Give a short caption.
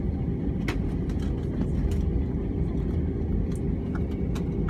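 Cabin noise of an Airbus A320 taxiing: a steady low rumble from the engines at taxi power and the rolling wheels, with a steady hum.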